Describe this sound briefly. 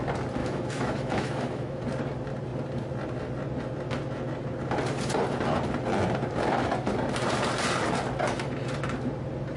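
Handling noise as hands adjust a set of balloons: scattered rustles and light knocks.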